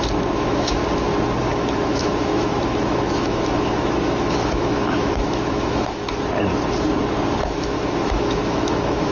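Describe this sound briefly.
A carving knife whittling a small block of wood by hand: irregular short, sharp clicks and snaps as the blade cuts and chips break away.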